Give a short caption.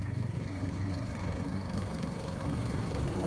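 Husqvarna walk-behind petrol lawn mower engine running steadily while the mower cuts grass.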